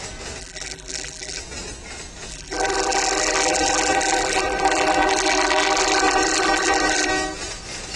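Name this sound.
train horn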